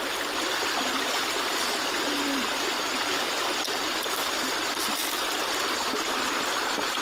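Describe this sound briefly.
Small rocky stream flowing steadily, faint.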